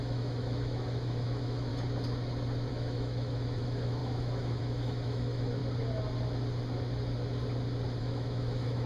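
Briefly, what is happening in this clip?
Steady hum of running machinery: a constant low tone over an even hiss, unchanging throughout.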